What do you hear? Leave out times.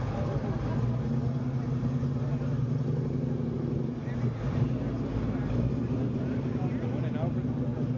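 Classic 1950s cars, Chevrolet Bel Airs among them, rolling past one after another at low speed.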